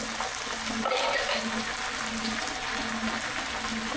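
Onions frying in oil in a pan, with a steady sizzle. A brief louder burst of sizzling and stirring comes about a second in.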